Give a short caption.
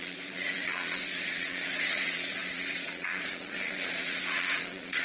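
A handful of light, scattered knocks and clinks of small hard objects being handled on the floor, over a steady low hum.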